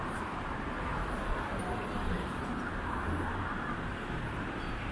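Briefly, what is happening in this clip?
City street ambience: steady traffic noise.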